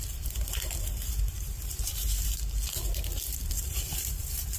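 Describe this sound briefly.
Hands handling small doll dresses and toy plastic hangers: fabric rustling, with many light plastic clicks as the hangers are fitted and hooked onto a toy clothes rack.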